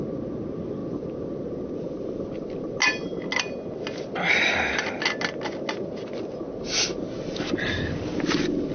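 Camping gear being handled inside a tent: a sharp click about two and a half seconds in, then a string of small clinks, knocks and rustles over a steady low rumble.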